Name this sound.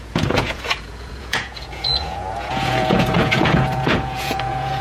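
egg incubator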